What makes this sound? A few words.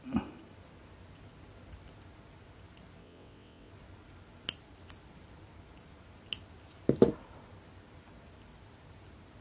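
hand tools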